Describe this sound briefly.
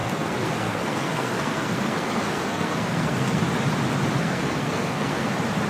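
Thunderstorm noise: a steady rush of rain falling and wind through the trees, with no single sound standing out.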